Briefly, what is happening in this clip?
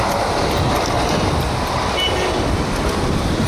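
Wind rumbling on the microphone of a chest-mounted action camera while cycling through city traffic, with road and car noise around.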